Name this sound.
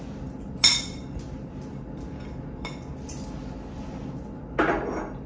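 plate and bowl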